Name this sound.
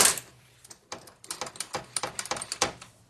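power hammer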